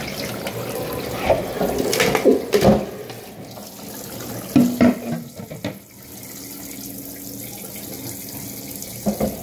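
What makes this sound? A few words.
kitchen faucet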